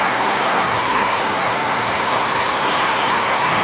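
Steady rushing noise of a severe storm's wind, an even hiss with no breaks.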